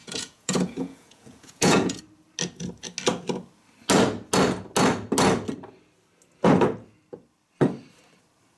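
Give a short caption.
Hammer blows on a lawn tractor transaxle, struck at a pinion that is jammed in the gearbox and will not come out. The strikes come in irregular runs of a few at a time with short pauses between.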